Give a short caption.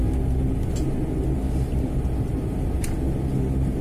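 Turboprop airliner's engine and propeller droning steadily, heard inside the passenger cabin: a loud low hum with several steady tones over it.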